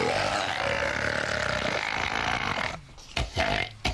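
A long, drawn-out human burp lasting about three seconds, starting with a falling pitch. A few short low thumps follow near the end.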